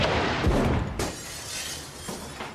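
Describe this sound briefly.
Gunfire and shattering glass.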